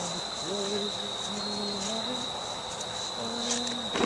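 Steady, high-pitched insect trilling, typical of crickets, running without a break. Under it, a faint low pitched sound comes and goes in short stretches.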